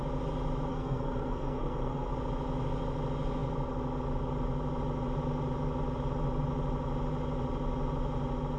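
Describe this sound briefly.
Single-engine light aircraft's piston engine and propeller droning steadily, heard from inside the cockpit on final approach.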